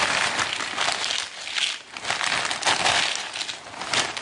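Plastic tortilla chip bag crinkling and crackling as it is handled, in several waves of noise.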